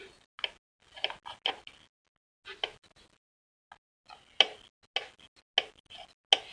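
Irregular light clicks and taps of a small plastic gear and metal parts being handled and seated on their shafts in the tension arm mechanism of an Akai GX-747 reel-to-reel tape deck, with a quiet spell around the middle.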